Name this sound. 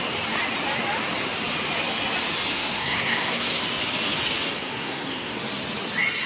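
ambient noise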